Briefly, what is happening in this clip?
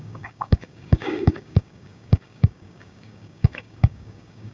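About a dozen faint, sharp clicks at irregular intervals.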